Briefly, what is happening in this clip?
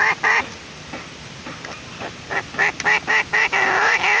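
Chinese francolin calls, male and female, played as a trapping lure: bursts of rapid, harsh repeated notes with short pauses between them.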